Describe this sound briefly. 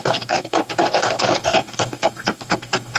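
Paint being dabbed through a stencil onto a paper page with a crumpled dabber.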